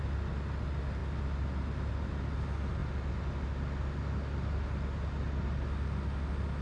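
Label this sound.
hum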